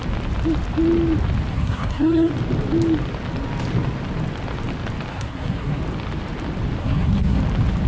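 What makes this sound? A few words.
thunderstorm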